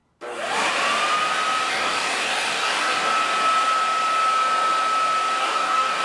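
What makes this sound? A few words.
leaf blower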